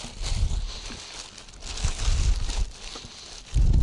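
Clear plastic wrapping crinkling and rustling as it is pulled off a power-chair seat. A few low rumbles come and go, the loudest near the end.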